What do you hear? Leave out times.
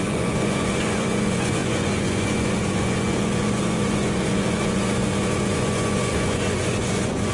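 Motorboat engine running steadily at a constant speed, over a continuous rushing hiss.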